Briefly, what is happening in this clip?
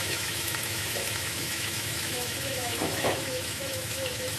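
Chicken pieces sizzling in hot oil in a nonstick pot, stirred with a wooden spoon.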